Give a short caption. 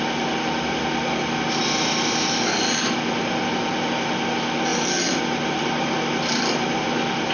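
Electric wood lathe running steadily with a motor hum while the spinning wooden spindle is worked by hand, giving scratchy rasping bursts.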